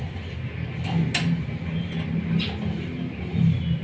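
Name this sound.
vehicle engine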